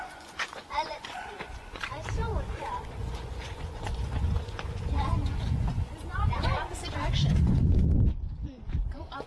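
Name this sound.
children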